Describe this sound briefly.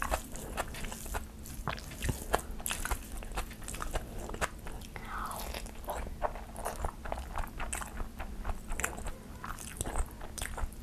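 Close-miked chewing of a person eating mutton curry and rice by hand, with many short mouth clicks throughout.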